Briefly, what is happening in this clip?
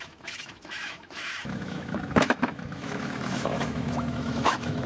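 Clunks and knocks in an inflatable dinghy.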